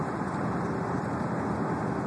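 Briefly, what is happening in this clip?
Steady engine and road noise inside a moving transit bus cruising at highway speed, with an even level and no changes.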